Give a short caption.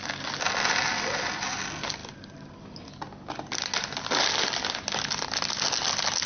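Thin clear plastic bags of Lego pieces crinkling and crackling as they are handled.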